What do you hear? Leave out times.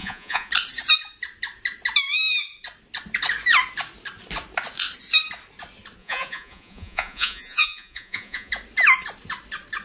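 Indian ringneck parakeet chattering: a steady run of short high squeaks and chirps, with a couple of wavering, warbling calls mixed in.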